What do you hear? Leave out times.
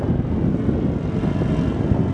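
Paramotor's small propeller engine running hard through takeoff and climb, a steady buzzing drone whose pitch wavers up and down.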